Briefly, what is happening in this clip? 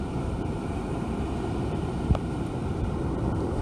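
Steady low rumble of surf breaking on the beach mixed with wind on the microphone. Two brief knocks cut through it.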